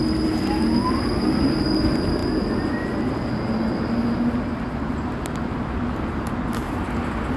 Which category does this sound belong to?
Sound effects > Vehicles